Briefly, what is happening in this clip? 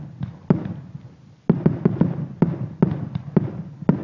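Finale barrage of 1.3G consumer aerial firework shells, 3 inches and under, launching and bursting overhead.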